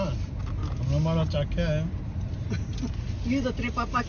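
Steady low rumble of a car being driven, heard from inside the cabin, with people talking over it.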